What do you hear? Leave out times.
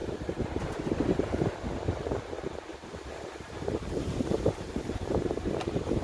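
A vehicle driving along a rough dirt track: a steady rumble of engine and tyres, with frequent short rattles and knocks as it goes over bumps, and some wind on the microphone.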